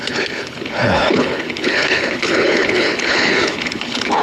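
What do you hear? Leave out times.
Mountain bike rolling fast over a dirt trail.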